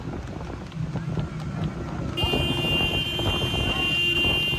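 Motorcycle engines running close by, with wind buffeting the microphone. About two and a half seconds in, a vehicle horn starts sounding with one steady high tone and keeps blaring, the loudest sound here.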